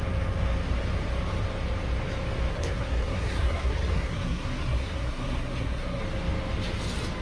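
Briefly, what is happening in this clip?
A motor vehicle's engine and drive noise heard from inside the cabin.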